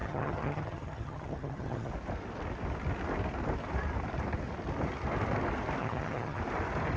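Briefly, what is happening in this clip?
Wind buffeting the microphone: a loud, steady rumble and hiss that never lets up.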